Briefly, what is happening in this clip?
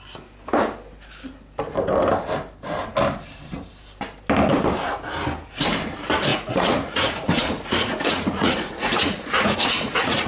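Hand plane cutting along a wooden board, a quick run of rasping strokes that slice off shavings.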